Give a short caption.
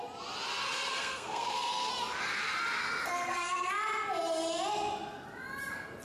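A group of young children singing loudly together in unison, their voices close to shouting, with held notes that step up and down in pitch.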